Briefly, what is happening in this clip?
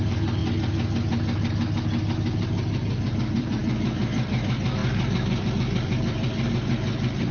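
Car engine idling out of gear, running with a rhythmic knock and small rises in speed now and then. The owners hear the knock only out of gear and suspect a broken connecting rod hitting the piston.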